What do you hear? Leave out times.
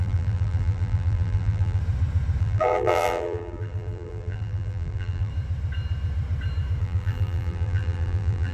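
Diesel locomotive running with a steady low throb.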